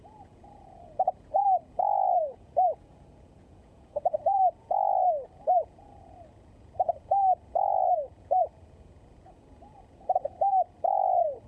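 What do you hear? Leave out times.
Spotted dove (tekukur) cooing.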